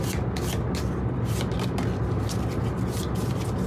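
A stack of round oracle cards being shuffled and handled by hand: soft, scattered card clicks and rustles.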